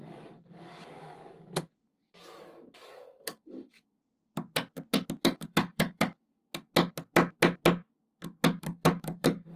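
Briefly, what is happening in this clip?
Small magnetic balls clicking and snapping together in quick runs of sharp clicks, with stretches of the balls rolling and rubbing against each other in between.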